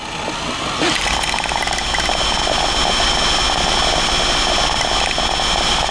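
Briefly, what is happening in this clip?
Cordless drill, set in reverse, spinning a homemade axial flux alternator rotor.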